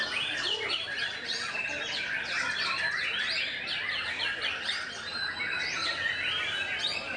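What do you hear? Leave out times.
Several caged white-rumped shamas (murai batu) singing at once as they compete, a dense, continuous mix of rapid whistled notes and trills.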